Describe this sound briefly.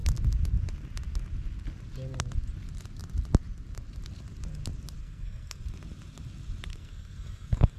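Small open wood fire crackling, with scattered sharp pops, under mantis shrimp grilling on green-stick skewers.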